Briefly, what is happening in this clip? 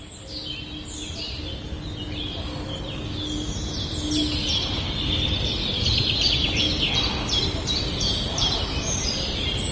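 Small birds chirping, faint: many quick high chirps in close succession, over a low background hum.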